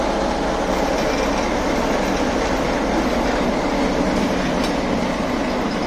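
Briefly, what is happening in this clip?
ČKD six-cylinder diesel engine of a ČSD class T478.3 'Brejlovec' locomotive running steadily as the locomotive moves slowly along the track.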